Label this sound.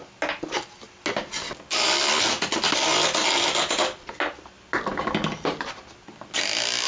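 cordless drill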